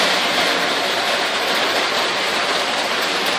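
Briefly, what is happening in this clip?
O gauge electric toy trains running on three-rail metal track.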